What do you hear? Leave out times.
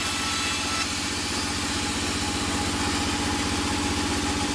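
Large band saw running steadily while resawing a teak plank, a constant heavy machine drone.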